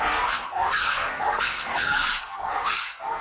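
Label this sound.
lemur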